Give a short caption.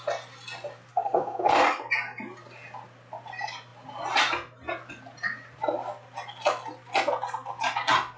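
Hands tearing the shrink wrap off a sealed trading-card box, opening its cardboard flaps and handling the stack of cards inside.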